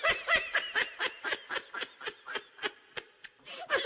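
A baby laughing in a quick string of short, high-pitched bursts, about four a second, loudest at first, fading through the middle and picking up again near the end.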